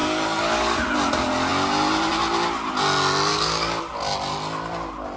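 Ford Mustang GT's 5.0-litre V8 held at high revs through a burnout, with a couple of brief dips in the engine note, while the rear tyres spin and squeal on the pavement. The sound gets quieter near the end.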